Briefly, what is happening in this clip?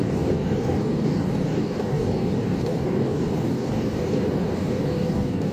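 Cabin noise of an Airbus A320-family jet landing: a steady engine drone with a low hum and a higher whine.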